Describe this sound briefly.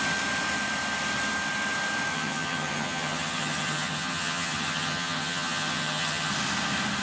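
Claas Lexion 7500 Terra Trac combine harvester running under load while threshing soybeans, its engine and threshing machinery making a steady drone with a constant high whine above it.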